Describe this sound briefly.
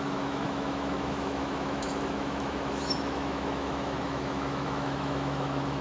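Steady mechanical hum with a few light clicks and knocks as bumper plates on a loaded barbell are handled.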